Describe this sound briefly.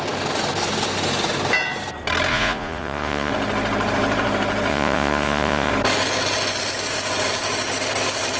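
Machinery engines running steadily on a pipeline construction site, the sound changing abruptly several times between shots.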